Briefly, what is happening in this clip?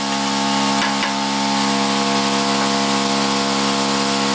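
Steady electrical hum made of several fixed tones over a hiss.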